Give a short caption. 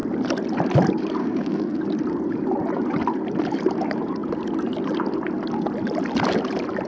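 Underwater ambience: a steady muffled rush with irregular clicks and pops scattered through it.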